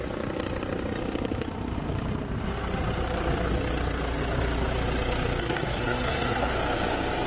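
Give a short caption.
Eurocopter EC155B helicopter running loud and steady.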